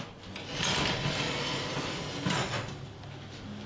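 Metal baking tray pushed into an oven along its runners: a scraping slide lasting about a second and a half, then a knock about two and a half seconds in.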